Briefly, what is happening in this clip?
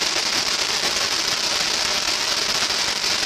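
A conic fountain firework spraying sparks with a steady hiss.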